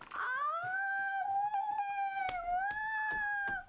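A pit bull mix dog giving one long, drawn-out whining howl, a high held note that wavers slightly in pitch and lasts about three and a half seconds.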